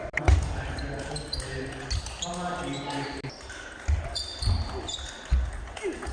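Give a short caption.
Table tennis rally in a large sports hall: a celluloid ball clicking repeatedly off bats and the tabletop, with thuds of footwork and short squeaks on the wooden floor. Voices and the play at other tables sound in the background of the echoing hall.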